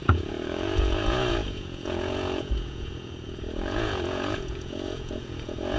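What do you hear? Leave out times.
Small off-road vehicle engine running over rough ground, its revs swelling and easing in short bursts of throttle. Clattering and scraping of the machine jolting over rocks, with a few sharp knocks.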